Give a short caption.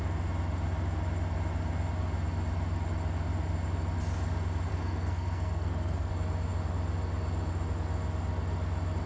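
Diesel locomotive of a stopped Caltrain commuter train idling with a steady low rumble.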